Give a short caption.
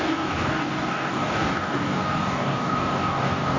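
Rosenbauer Panther airport crash-tender fire trucks running their engines and fire pumps hard to feed their water cannons: a loud, steady engine drone with a steady high whine over it.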